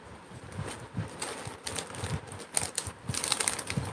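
Handling noise: irregular light clicks and rustles from objects being moved by hand, sparse at first and busier in the last second or so.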